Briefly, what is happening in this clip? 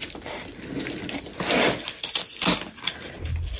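Parcel packaging being torn open and crinkled by hand, in short separate rips and rustles.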